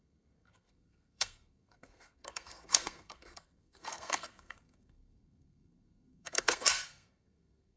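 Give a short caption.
Handling sounds of an AKM rifle being taken out of its foam-lined case.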